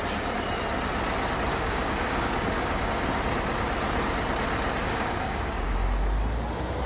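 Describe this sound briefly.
CNG-powered Hyundai city bus at a stop: a high-pitched brake squeal as it pulls in.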